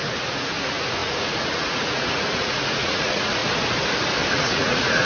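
Steady rushing hiss of water flowing through stainless-steel fish-rearing troughs.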